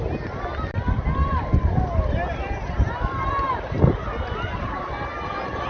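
Indistinct voices of people talking and calling out among the spectators, over a steady low rumbling noise, with a single dull thump about four seconds in.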